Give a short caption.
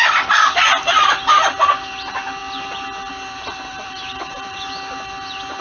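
Free-range chickens clucking and cackling.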